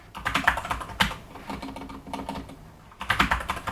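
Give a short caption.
Typing on a computer keyboard: several quick runs of keystrokes with short pauses between, as an email address is entered into a login field.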